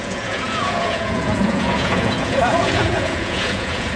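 Steel roller coaster train rumbling along its track, the rumble swelling about halfway through, with voices over it.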